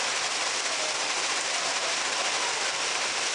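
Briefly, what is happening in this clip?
Water from a thin garden waterfall falling into a shallow stone pool: a steady, unbroken splashing hiss.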